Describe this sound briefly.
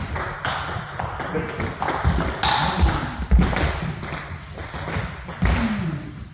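Table tennis balls clicking back and forth off bats and tabletops in rallies at two tables at once, a quick, irregular stream of sharp ticks.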